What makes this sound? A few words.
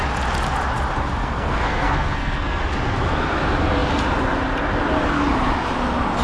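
wind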